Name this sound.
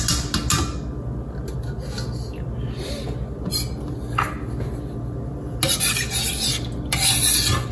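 spoon stirring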